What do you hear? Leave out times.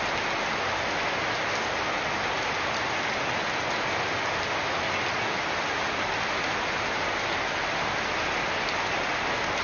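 Steady rain falling on tree leaves and a wet concrete yard, an even hiss that holds without a break.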